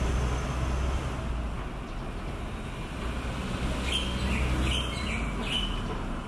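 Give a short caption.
Street ambience: birds chirping in short bursts over a steady traffic hum.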